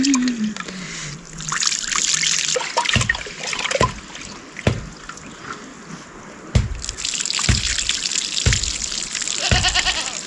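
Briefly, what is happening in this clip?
Water splashing and trickling as things are washed by hand beside a plastic bucket and a steel pot, with many short knocks and clunks of the vessels.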